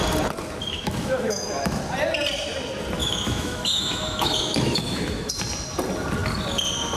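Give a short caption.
Basketball game on a hardwood gym floor: the ball bouncing and thudding repeatedly, sneakers squeaking in short high bursts, and players calling out to each other.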